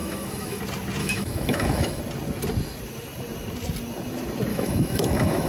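Small handling noises of cooking: scattered light clicks and knocks of utensils and dishes, with one sharp, loud clink about four and a half seconds in.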